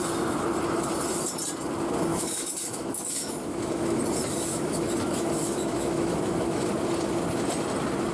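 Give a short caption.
Class 37 diesel locomotive's English Electric V12 engine running with a steady drone, heard from the open cab window over the rush of wheels on rail and passing air.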